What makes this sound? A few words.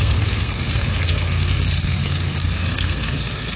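frying fish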